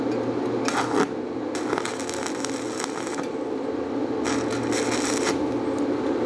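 Stick-welding arc on a rutile electrode at 80 amps crackling in three bursts, the longest nearly two seconds, cut off between them as the electrode is snapped away and the arc goes out at once. This is the break-arc welding technique, and a sharp pull makes the arc die immediately. A steady hum runs underneath.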